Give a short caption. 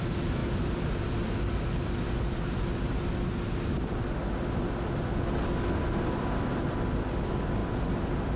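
Boat engine running steadily at an even speed, with wind rushing over the microphone.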